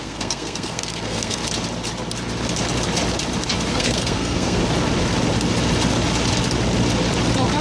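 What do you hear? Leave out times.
Hail and heavy rain drumming on a minibus's roof and windscreen, heard from inside the cabin, with a steady low running sound underneath.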